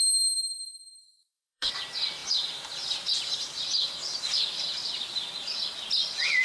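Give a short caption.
A single bright ding that rings and fades.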